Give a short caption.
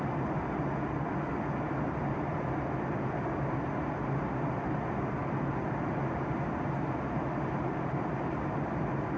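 Steady cabin noise of an airliner in flight: an even rush of engine and airflow noise with a low hum underneath, unchanging throughout.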